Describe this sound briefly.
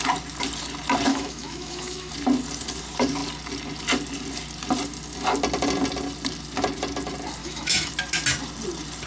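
Chicken pieces sizzling in a pot in oyster sauce while a wooden spatula stirs them, knocking and scraping against the pot.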